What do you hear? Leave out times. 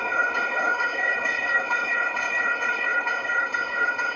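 Railroad crossing warning bell ringing steadily.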